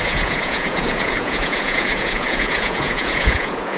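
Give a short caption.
Steady rushing of a fast-flowing river current over shallow gravel.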